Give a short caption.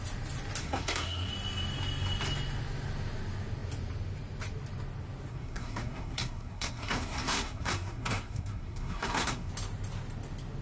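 Scattered clicks and knocks of plastic photocopier parts being handled and fitted back into the machine, a few louder knocks among them, over a steady low hum.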